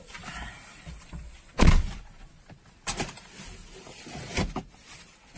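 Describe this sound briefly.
A series of sudden knocks and thumps over a low rumble.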